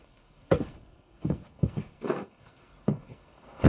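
About seven short, irregular knocks and clunks of objects being handled and set down at close range.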